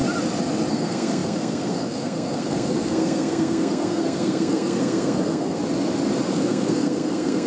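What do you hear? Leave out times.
Steady drone of jet aircraft noise, with a faint high whine held throughout.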